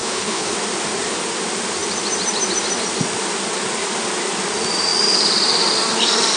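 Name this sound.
honeybees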